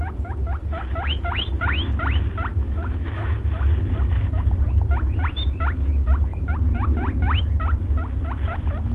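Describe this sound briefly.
A hare squeaking: rapid runs of short, high-pitched squeaks and chirps over a low steady hum.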